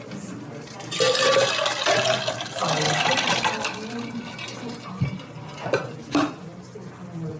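A rush of liquid noise starting about half a second in and lasting nearly three seconds, then three sharp clicks.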